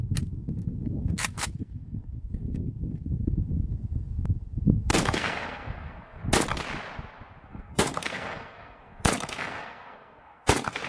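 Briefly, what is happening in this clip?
Semi-automatic fire from a WASR-10/63 AK-pattern rifle in 7.62x39.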